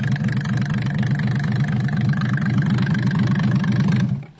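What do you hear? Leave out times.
Mercedes-Benz diesel engine running.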